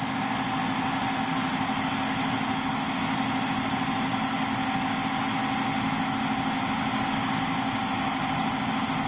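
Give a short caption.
Two John Deere T560 combine harvesters and a tractor running together while the combines unload grain into a trailer, giving a steady machinery drone with a constant higher whine.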